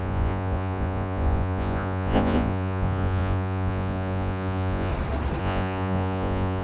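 Steady rumble of road traffic, with a brief pitched sound about two seconds in.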